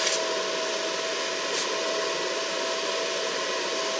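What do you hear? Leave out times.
Stick welding with a Suzukid WELD-ON140 arc welder set near 140 amps: the electrode arc crackles and hisses steadily while tack welds are laid.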